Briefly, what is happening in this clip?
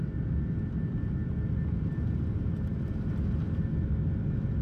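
Airliner's engines spooling up to takeoff thrust, heard from inside the cabin.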